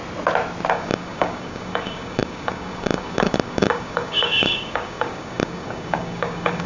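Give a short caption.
A spoon clinking and knocking irregularly against a stainless steel bowl while thick banana pancake batter is stirred, with soft wet mixing in between.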